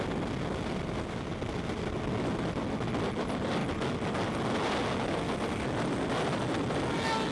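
Sportbike riding at steady highway speed, heard from the bike itself: a constant loud rush of wind mixed with engine and road noise, with no clear revving or gear changes.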